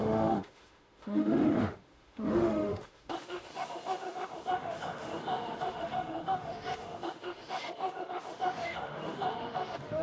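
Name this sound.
bear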